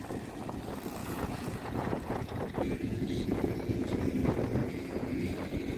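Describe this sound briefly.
Small kids' quad bikes running around a sand track, a steady engine hum with wind on the microphone.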